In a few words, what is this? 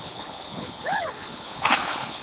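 dog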